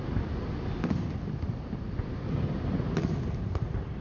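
Fireworks shells bursting overhead: two sharp booms about two seconds apart, then a lighter pop shortly after the second, over a steady low rushing background.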